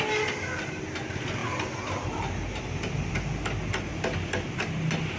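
Light, regular chops of a machete blade on dry, weathered sassafras driftwood, about two or three strokes a second. It is chipping off the weathered surface to expose the burl underneath.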